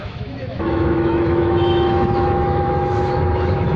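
A steady, unchanging tone with several overtones sets in about a second in and holds, over the low rumble of an open electric shuttle bus moving off.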